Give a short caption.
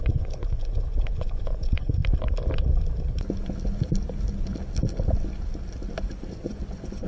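Underwater sound picked up through a camera housing during a spearfishing dive.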